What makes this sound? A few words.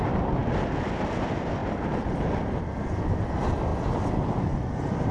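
wind noise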